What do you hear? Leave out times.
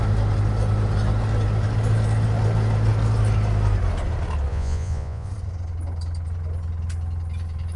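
Steady low rumble of a vehicle driving, engine and road noise.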